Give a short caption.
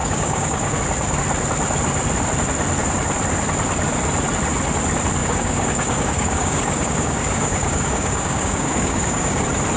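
Steady background noise: an even hiss over a low rumble, with a constant high-pitched drone.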